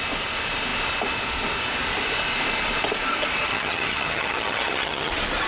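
Steam locomotive and its passenger coaches passing close by: a steady hiss of steam and running noise on the rails, with a couple of sharp clicks about a second and about three seconds in.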